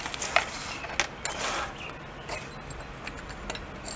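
Light clicks and clinks of small metal carburetor parts being handled on a workbench, with a short rustle of a plastic parts bag.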